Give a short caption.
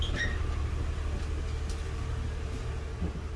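Steady low drone of road and engine noise inside a moving vehicle, with a few sharp clicks and knocks scattered through.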